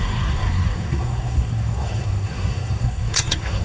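Steady low rumble, with a few sharp metallic clicks near the end as a chain-link gate is handled.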